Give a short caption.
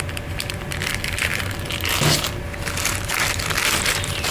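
Clear plastic bags crinkling and rustling as they are handled.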